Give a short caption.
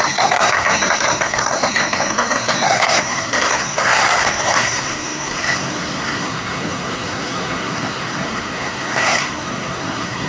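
Night city-sidewalk ambience.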